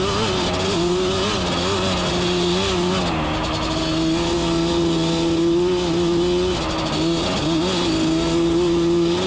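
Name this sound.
quad engine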